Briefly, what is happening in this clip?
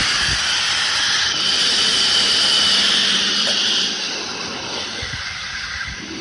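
Small electric fan inside a tape-wrapped tube, run from a transformer power supply, whirring with a steady hum and rush of air.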